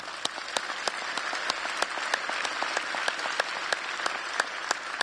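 Audience applauding: many hands clapping together, with some sharper nearby claps standing out, dying down near the end.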